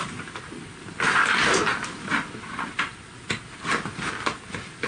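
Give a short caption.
Plastic clicks and scraping from a dot-matrix printer ribbon cassette being pried open by hand.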